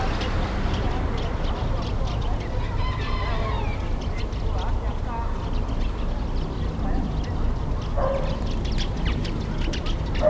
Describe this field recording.
Birds singing, Chicken sounds, Zoom H2n MS+XY